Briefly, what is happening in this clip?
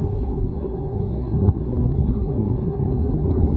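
Wind buffeting on an on-board action camera's microphone while the vehicle moves along the road, a dense, choppy rumble with road noise underneath.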